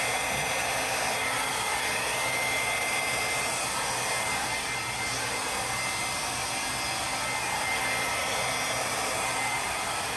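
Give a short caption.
Hand-held hair dryer switched on and blowing wet acrylic paint across a canvas. It runs steadily.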